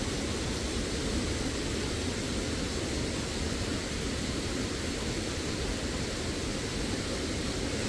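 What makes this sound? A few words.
waterfall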